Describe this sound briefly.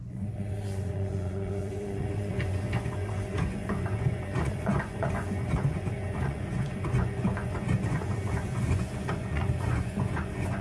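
AEG Öko-Lavamat 6955 Sensorlogic front-loader tumbling a load of whites in the main wash: the drum motor starts, runs with a steady hum while water sloshes and the wet laundry flops inside the drum.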